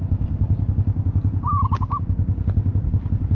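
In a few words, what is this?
motorcycle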